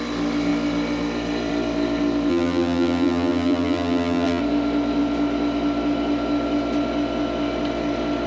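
Vevor DZ-260A chamber vacuum sealer's vacuum pump switching on abruptly and running with a steady hum, evacuating the chamber during the 25-second vacuum stage of a seal cycle.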